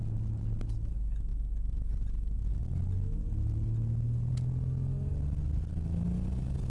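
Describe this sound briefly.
Turbocharged Buick Regal T-Type V6 heard inside the cabin while driving.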